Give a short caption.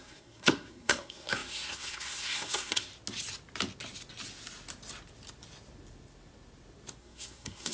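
Cardstock and double-sided score tape being handled on a craft table: irregular sharp clicks and taps with short rustles of paper and peeled tape liner.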